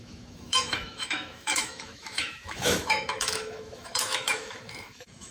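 Steel bracing plate clinking and scraping against a steel front diff housing as it is held in place for a fit check: a string of sharp metallic clinks, some ringing briefly.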